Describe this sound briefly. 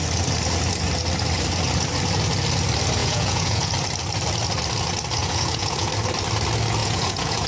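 Drag-racing car engines running at idle with a steady rumble.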